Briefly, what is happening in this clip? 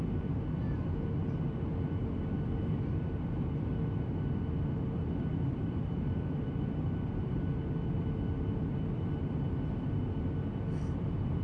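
Steady engine and airflow noise of a Boeing 737-800 heard inside the cabin beside the wing. A low rumble runs with a faint steady whine over it.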